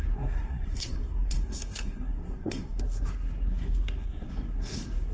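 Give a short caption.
A steel blade snipping and scraping at sewing thread tangled round the shaft of a Usha Power sewing-machine motor: a dozen or so sharp, irregular clicks, over a steady low hum.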